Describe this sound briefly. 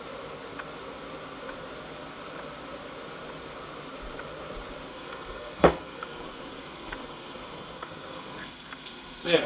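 Chicken and vegetables frying in pans on a hot electric stove burner.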